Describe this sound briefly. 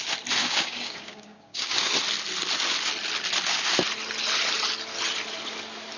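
Thin plastic bin liner rustling and crinkling as it is gathered up and lifted out of a waste bin, with a few light knocks and clicks among the rustle.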